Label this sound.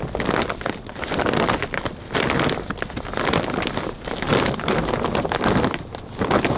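tarp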